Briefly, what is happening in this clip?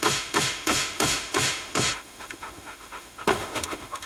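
Hammer blows fixing a metal strap hinge to a wooden gate and post.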